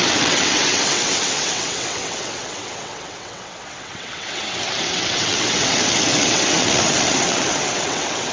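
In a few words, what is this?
ocean waves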